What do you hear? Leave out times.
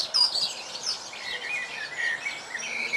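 Several wild birds singing and calling, with many short chirps and trills overlapping, over a steady outdoor background hiss.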